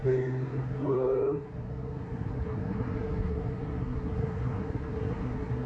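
Steady wind and surf noise at the shore, with a low steady hum underneath. About a second in, a man gives a short voiced exclamation that rises and falls in pitch.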